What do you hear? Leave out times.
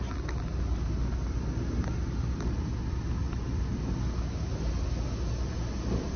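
Steady low rumble heard from inside a car's cabin as it goes through a tunnel car wash, with a few faint ticks along the way.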